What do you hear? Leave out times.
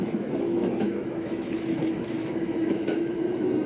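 Inside an E217-series commuter train running slowly into a station.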